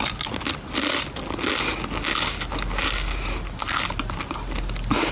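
Close-miked chewing of crunchy food, with irregular crunches and wet mouth clicks.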